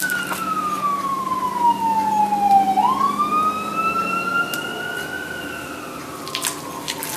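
Emergency-vehicle siren wailing, its pitch sliding slowly up and down in long rising and falling sweeps. A few sharp clicks from handling packaging come about six and a half seconds in.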